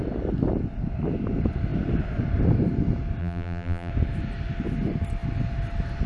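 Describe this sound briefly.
Ryanair Boeing 737-800's CFM56 turbofan engines at takeoff power during the runway roll.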